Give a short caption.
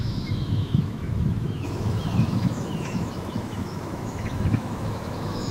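Wild birds calling outdoors, several short high calls that sweep downward, scattered over a steady background of outdoor noise.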